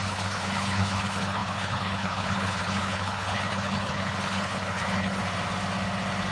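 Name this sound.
tractor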